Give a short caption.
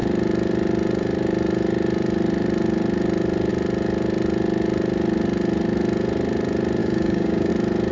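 16mm film projector running steadily: a constant mechanical whirr with a fast, even flutter underneath.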